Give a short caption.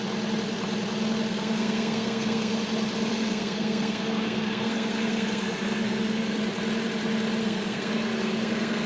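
Schweizer 300CBi helicopter's four-cylinder Lycoming piston engine running at warm-up, with the clutch engaging and the main rotor beginning to turn.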